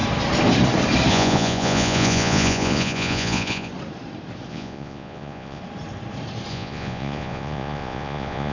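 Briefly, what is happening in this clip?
Tram wheels running on rail, with road traffic, over several short takes. Later, a Tatra tram comes along curved track, the sound quieter, with a steady high whine from the tram.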